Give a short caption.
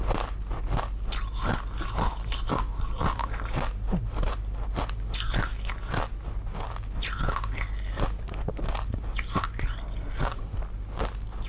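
Hollow ice being bitten and chewed.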